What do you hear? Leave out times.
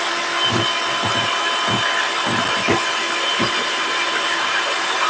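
Russell Hobbs electric hand mixer running steadily with a high whine, its beaters whipping egg, oil and sugar in a glass bowl until fluffy.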